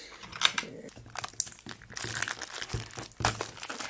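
Clear plastic wrapping crinkling on a coil of speaker wire as it is handled, with scattered small clicks and a few light knocks.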